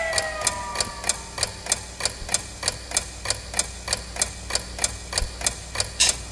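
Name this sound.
clock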